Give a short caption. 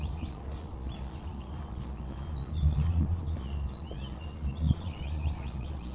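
Small songbirds chirping on and off over a low background rumble of the neighbourhood.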